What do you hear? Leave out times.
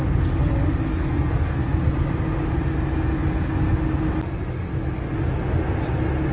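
Cabin noise inside a moving route minibus (marshrutka): a steady engine drone with a hum that drifts slightly in pitch, over the low rumble of tyres on the road.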